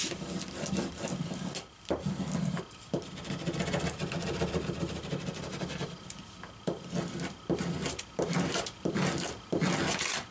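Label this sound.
scraper tool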